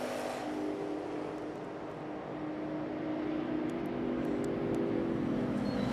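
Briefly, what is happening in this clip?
Race cars passing at speed, each engine note dropping in pitch as the car goes by.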